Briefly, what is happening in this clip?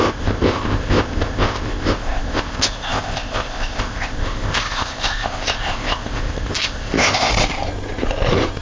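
Close-up biting and chewing of a frozen block of foam ice: a run of brittle crunches as pieces are bitten off and chewed, with several louder, sharper bites spread through.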